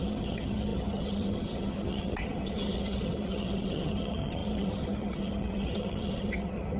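A knife blade cutting and prying at the casing of a small electrolytic capacitor, giving three small sharp clicks, the first about two and a half seconds in, over a steady low hum.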